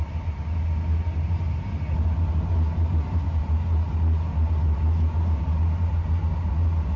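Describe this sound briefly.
Loud, steady low rumble of a moving passenger train, heard from inside the carriage, with a faint steady whine above it.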